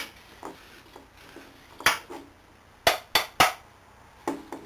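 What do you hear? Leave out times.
Hammer blows on a car air-conditioning compressor's housing: about a dozen sharp knocks at uneven intervals, each with a short ring, as the housing is knocked apart to free the swash-plate piston assembly.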